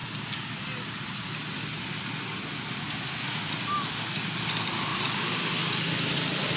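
Steady low hum, with soft rustling of dry leaf litter under walking macaques in the second half.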